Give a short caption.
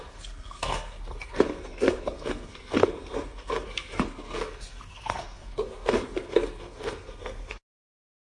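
Hard ice being bitten and chewed right up close to the microphones.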